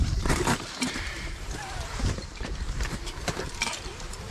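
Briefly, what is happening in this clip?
Wind rumbling on a helmet-mounted camera microphone, with scattered clicks and scrapes of ice-climbing gear against the ice.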